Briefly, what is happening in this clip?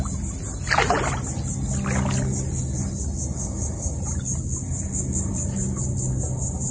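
Wading through shallow swamp water: a few irregular sloshing splashes of legs moving through the water.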